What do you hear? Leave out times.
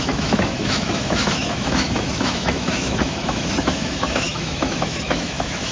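A passenger train of wooden coaches behind a replica 4-4-0 steam locomotive rolls past close by. Its wheels click steadily over the rail joints over a continuous rumble.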